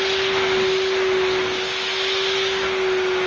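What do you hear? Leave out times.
Miele De Luxe S126 stick vacuum cleaner switched on.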